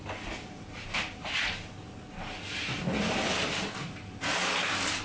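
Kitchen cabinets opened and shut: a sharp click at the start and a few lighter knocks. Then, about four and a half seconds in, a plastic bread bag rustles as it is handled.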